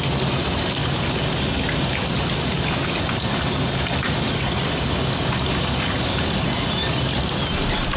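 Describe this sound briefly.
Tap water running steadily into a stainless-steel kitchen sink during dishwashing.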